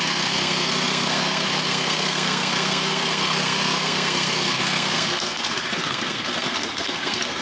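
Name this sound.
gasoline engine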